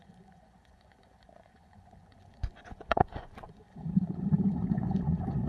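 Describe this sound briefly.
Scuba divers' breathing heard underwater through a camera housing.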